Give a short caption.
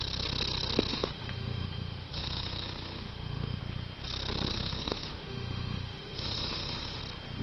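Cat purring, continuous and rhythmic.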